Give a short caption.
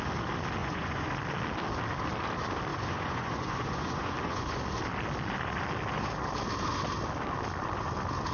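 Steady noise of a vehicle travelling along a road, running evenly throughout.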